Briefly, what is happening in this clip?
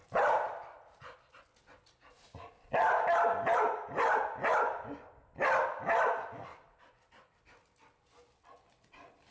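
Young red-nose pit bull barking at an iguana in loud volleys of quick barks, about five bursts with short pauses between them.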